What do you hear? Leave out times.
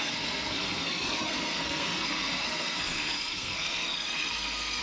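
Large band sawmill running steadily as its blade saws a big pine log, a continuous even machine noise with a faint steady tone.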